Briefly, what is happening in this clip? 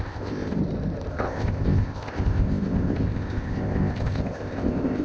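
Enduro dirt bike being ridden along a trail: a steady rushing hiss over a low rumble.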